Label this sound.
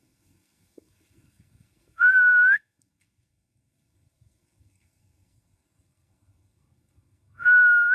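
whistling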